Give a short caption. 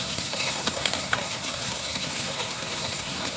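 Water running and splashing steadily into a garden pond, an even rushing sound that does not change.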